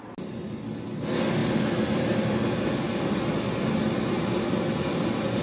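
Gas brazing torch burning with a steady hiss. Its flame comes on about a second in, for brazing a joint on the fridge compressor's copper pipework.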